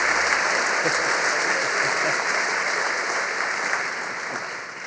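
Audience applauding, the clapping slowly dying away and fading out near the end.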